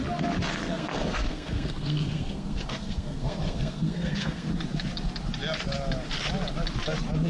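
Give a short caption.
Indistinct voices of several people talking outdoors, with the tap and scuff of footsteps on a dirt and gravel path.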